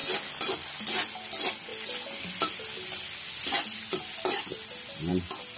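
Garlic, onion and freshly added tomatoes sautéing in hot oil in a wok: a steady sizzle with irregular scrapes and taps of a utensil stirring against the pan, cooking the tomatoes down into the garlic and onion.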